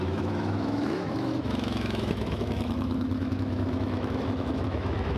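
Engine of a vintage open-wheel race car accelerating past, its pitch rising about half a second in and then holding a steady note.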